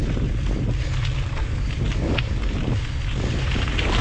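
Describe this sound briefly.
Wind rumbling on the microphone of a moving mountain bike, with the tyres crackling over dry fallen leaves and gravel on the trail.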